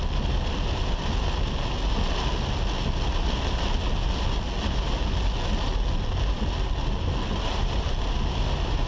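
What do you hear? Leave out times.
Heavy rain drumming on a car's roof and windscreen, heard from inside the cabin, over the steady rumble of the engine and tyres on a wet road.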